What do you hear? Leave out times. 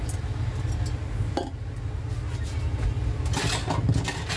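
Running water rinsing green tomatoes, a steady splashing rush.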